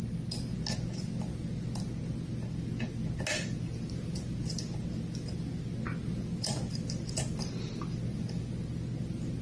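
Small, irregular metallic clicks and ticks from a dimple pick working the pins of a Mul-T-Lock Interactive+ dimple lock with serrated drivers, held under tension. A sharper click comes about three seconds in, and two more come around six and a half seconds in.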